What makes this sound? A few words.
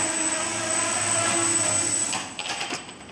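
quadcopter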